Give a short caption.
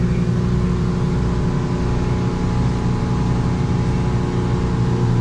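Steady low machine hum with several held tones, unchanging throughout: the RV's running appliances and the generator carrying about half load.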